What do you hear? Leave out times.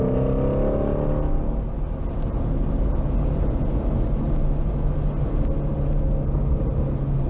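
Car engine under hard driving, heard from inside the cabin over steady road and wind noise.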